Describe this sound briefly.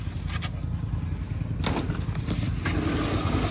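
Foam packing wrap rustling and crinkling in short strokes as it is pulled off a new snowmobile in its crate, over a steady low rumble.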